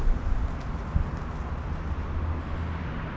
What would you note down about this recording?
Feeding the pigeons with the city traffic sounds in the background.